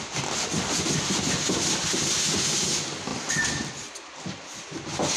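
Corrugated cardboard carton scraping and rubbing as it is slid up off a washing machine, continuous rustling friction with small knocks and a brief squeak about halfway through. The scraping dies down near the end, followed by a few more knocks.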